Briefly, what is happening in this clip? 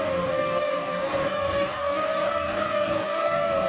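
Walkera F210 quadcopter's brushless motors and propellers whining steadily, heard close up from a camera on the drone, the pitch wavering as the throttle changes.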